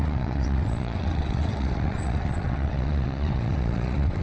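Steady low outdoor rumble with no distinct events, with faint high chirps recurring above it.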